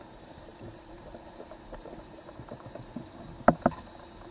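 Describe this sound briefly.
Scuba diver breathing through a regulator underwater.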